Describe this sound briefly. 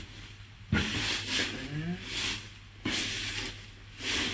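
Shredded paper filler rustling in a cardboard box as hands dig through it looking for any items left, in several bursts.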